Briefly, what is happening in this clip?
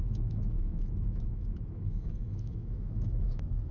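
Car road noise heard from inside the cabin while driving: a steady low rumble of tyres and engine.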